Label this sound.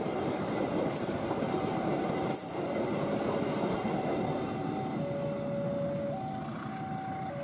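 level crossing alarm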